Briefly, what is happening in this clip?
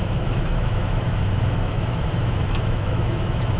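Heavy truck's diesel engine and tyre noise heard from inside the cab while driving, a loud, steady low drone.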